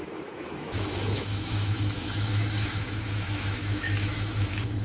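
Chopped onions and ginger-garlic paste sizzling in hot oil in a kadhai while a silicone spatula stirs them. The steady sizzle starts about a second in, with a low steady hum under it.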